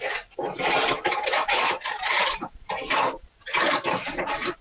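Scissors cutting a 2-inch strip off a sheet of paper along a pencilled line, a series of short crisp snips about two a second with brief pauses between, the sharpest one about three seconds in.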